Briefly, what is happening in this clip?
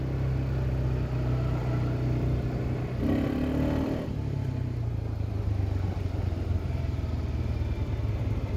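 Quad bike (ATV) engine running as it is ridden along.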